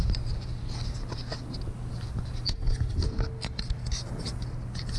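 Handling noise from a handheld camera: fingers rubbing and scraping close to the microphone, with a few sharp clicks, the loudest about two and a half seconds in and another a second later, over a steady low hum.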